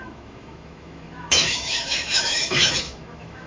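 A metal spatula scraping and clanking against the inside of a steel wok for about a second and a half, starting about a second in, as the wok is dried out over the gas flame.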